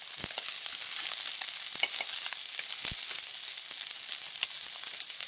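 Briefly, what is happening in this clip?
Fish and sliced onions frying in hot oil in a wok: a steady sizzle, with a metal spatula clicking and scraping against the pan as they are stirred.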